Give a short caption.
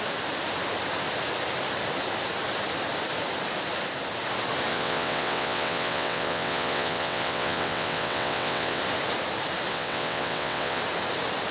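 Heavy rain falling steadily.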